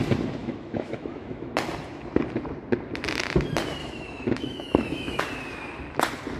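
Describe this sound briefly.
Small aerial fireworks going off: an irregular run of bangs, pops and crackles of varying loudness.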